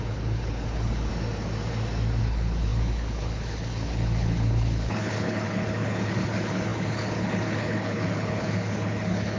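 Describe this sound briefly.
Diesel engine of a Vögele tracked asphalt paver running steadily at constant speed while it lays hot asphalt.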